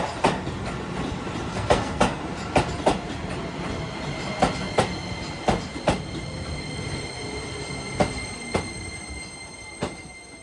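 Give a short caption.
Keisei 3000-series electric train pulling away.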